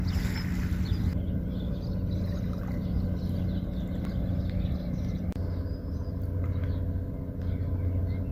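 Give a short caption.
Steady low drone of distant engines or machinery, made of several held tones.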